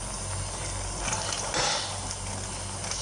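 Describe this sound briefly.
Chicken feet simmering in sauce in a stainless steel pot.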